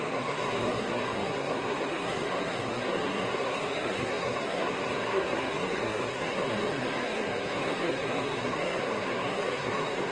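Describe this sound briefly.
Concrete mixer truck.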